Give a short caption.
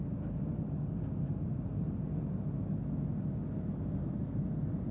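River ferry's engines running at a steady drone while under way.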